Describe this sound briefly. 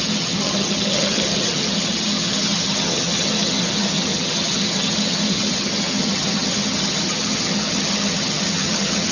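LVD Axel 3015S 4 kW fibre laser cutting 20 mm mild steel: a steady hiss of the cutting jet over a low, steady hum.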